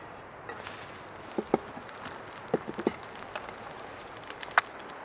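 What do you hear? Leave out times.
Wood fire crackling under a frying pan of eggs: a steady hiss broken by scattered sharp clicks and pops.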